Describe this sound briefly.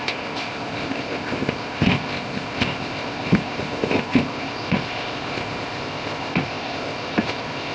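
Irregular hard plastic clicks and knocks as a washing machine's plastic pulsator is worked by hand on the wash tub's centre hub, over a steady low hum.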